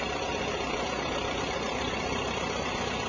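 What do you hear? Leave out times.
A 1958 Farmall 350 Diesel's Continental four-cylinder direct-start diesel engine running just after starting.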